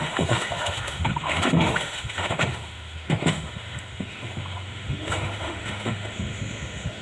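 A large fish thrashing in a hand net at the water's surface, splashing in several sudden bursts, the biggest about one and a half seconds in, then settling to lighter sloshing.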